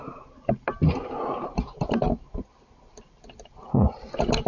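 Scattered clicks, knocks and scuffs, the sounds of someone moving about on a debris-strewn floor, with a cluster of sharper knocks near the end.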